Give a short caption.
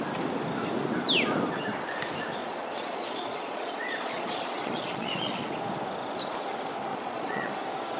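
Outdoor bird and insect ambience.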